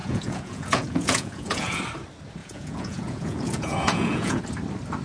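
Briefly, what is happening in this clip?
Wind buffeting the microphone over the steady rumble of a small aluminium boat (tinny) afloat.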